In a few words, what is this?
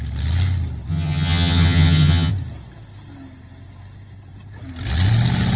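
truck engine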